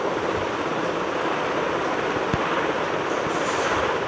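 Steady background hiss with a few faint ticks.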